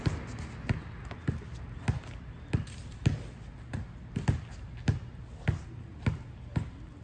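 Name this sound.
basketball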